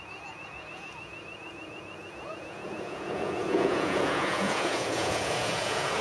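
A rapid, even, high-pitched chirping, about five pulses a second, which stops about three and a half seconds in as a loud rushing noise rises and then holds steady.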